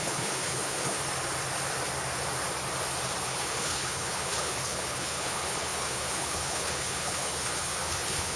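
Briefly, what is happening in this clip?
Sports cruiser under way.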